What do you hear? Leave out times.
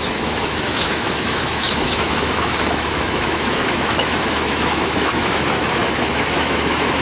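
Paddle steamer passing close by: a steady rush of churning water from its paddle wheels and wake, growing louder as it nears, with wind on the microphone.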